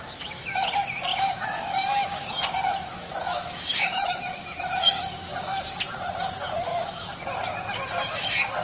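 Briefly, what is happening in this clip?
A large flock of tundra swans and Canada geese calling without a break, a dense chorus of many overlapping honking calls, with short, higher calls of smaller birds scattered on top.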